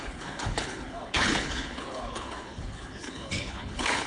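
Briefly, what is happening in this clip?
Squash ball being hit.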